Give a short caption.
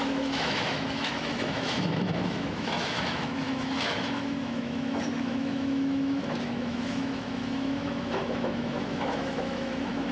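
Diesel engines of two Hyundai hydraulic excavators running steadily. Over them, scrap metal and rebar rattle and clatter as the sorting grab drops and works it in a steel roll-off container.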